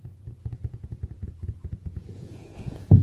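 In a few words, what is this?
hand on couch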